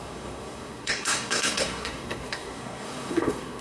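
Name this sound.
metal parts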